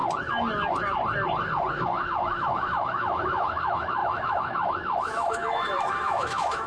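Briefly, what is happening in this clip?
Police car sirens.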